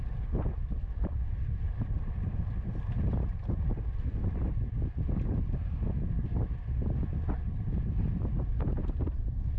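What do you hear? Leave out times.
Wind buffeting the microphone while riding: a heavy, steady rumble with scattered knocks and rattles.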